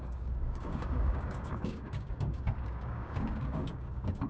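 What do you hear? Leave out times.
Fishing boat's engine humming steadily, under wind and sea rushing that swells and fades, with many scattered sharp clicks and knocks of tackle and gear on deck.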